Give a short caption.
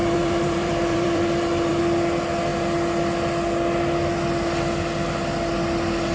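Street sweeper truck running while sweeping, a steady machine drone with a strong, unchanging hum.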